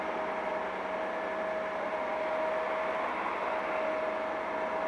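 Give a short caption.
Liebherr mobile crane's engine running steadily while it hoists a load.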